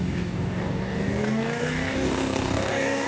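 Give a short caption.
Pickup truck engines revving hard under heavy load on a tow strap, one Ford truck pulling another out of deep mud.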